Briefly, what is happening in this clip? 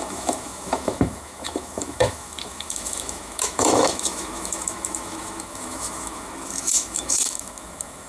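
Small workbench handling noises: wires, a soldering iron and small tools being moved and set down, with scattered clinks, taps and rattles, busiest in two short spells.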